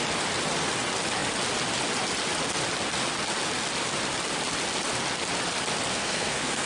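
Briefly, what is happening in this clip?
Rain falling steadily on wet paved ground and puddles: an even hiss of many drops, with the odd single splash standing out.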